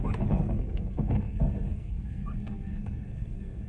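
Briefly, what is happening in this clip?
A moving passenger train heard from inside the carriage: a steady low rumble.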